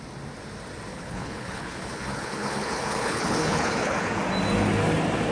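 A motor vehicle's engine passing close by in street traffic, swelling to its loudest about four and a half seconds in and then fading.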